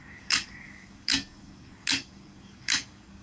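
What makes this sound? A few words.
relay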